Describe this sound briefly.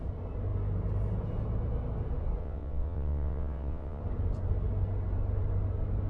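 Volvo FH 500 Aero truck's diesel engine and drivetrain heard from inside the cab as the truck rolls slowly: a steady low drone. A few short clicks.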